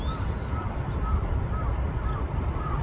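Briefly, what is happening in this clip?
Outdoor ambience at a hilltop lookout: a steady low rumble.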